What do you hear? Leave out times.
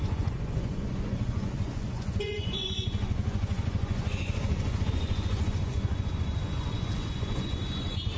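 Auto-rickshaw engine running steadily with a fast low pulsing, heard from inside the open cabin. Vehicle horns in the surrounding traffic toot briefly several times.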